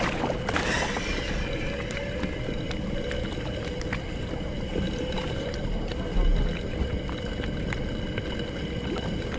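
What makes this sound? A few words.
air bubbles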